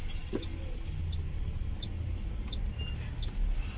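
Steady low rumble of a car's engine and road noise, heard inside the cabin of a slowly moving car. A faint, even tick sounds about every two-thirds of a second.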